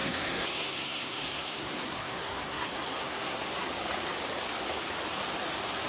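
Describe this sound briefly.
Water rushing steadily: a small waterfall spilling over rocks and a shallow stream running over stones.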